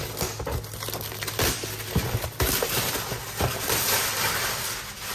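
Clear plastic shrink wrap crinkling and tearing as it is pulled off a cardboard box, with a few sharp crackles.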